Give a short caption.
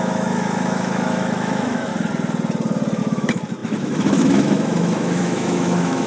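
A ride-on lawn mower's engine running steadily while the mower drives along, with a strong, even hum.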